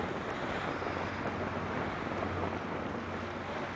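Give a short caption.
Strong gusty wind buffeting the microphone over rough, choppy harbour water, swelling and easing in gusts, with a low steady hum underneath.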